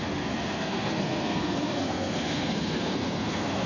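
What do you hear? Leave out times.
A freight train of covered hopper cars rolling past close by: loud, steady rumble and clatter of steel wheels on the rails.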